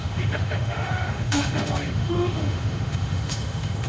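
Steady low rumble of nearby motor traffic, with voices in the background and a single sharp metal clink about one and a half seconds in.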